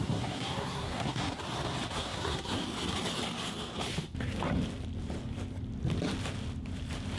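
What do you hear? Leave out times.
Unpacking a flat-packed metal server rack: cardboard flaps and packing tape rustling, bubble wrap and plastic bags crackling as the wrapped steel rails are handled.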